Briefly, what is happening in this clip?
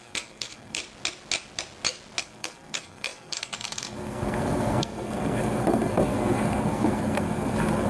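Small, sharp clicks of plastic and metal parts of a KSC Glock 18C airsoft pistol being worked by hand during disassembly. An uneven burst of clicks comes faster and faster.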